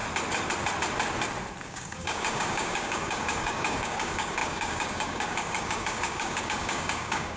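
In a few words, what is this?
hydraulic breaker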